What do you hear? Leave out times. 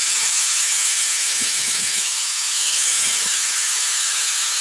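Angle grinder with an abrasive disc running against the inside of a green stone sink bowl: a steady, loud hiss of disc on stone over the motor's hum.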